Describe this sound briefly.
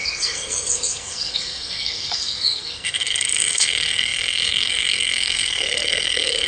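Wild birds singing and calling in waterside trees.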